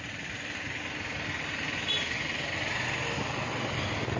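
Two-wheeler engine running steadily while riding, heard from the pillion seat, with a continuous rush of moving air and road noise. It grows a little louder toward the end.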